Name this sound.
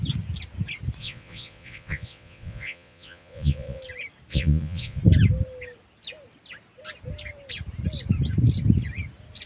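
birds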